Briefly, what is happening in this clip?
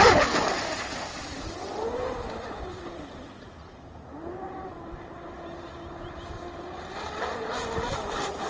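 Twin-motor 12S fast-electric RC drag hydroplane running flat out across the water, its pitch rising and falling as it sweeps past.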